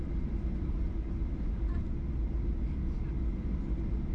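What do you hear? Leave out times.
Steady low rumble inside the cabin of a Boeing 737-800 as it taxis, its CFM56-7B engines at low power, with a faint steady whine above the rumble.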